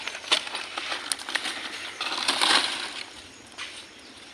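Dry palmyra palm fronds crackling and rustling, with scattered sharp snaps and a louder crunching rustle about two and a half seconds in.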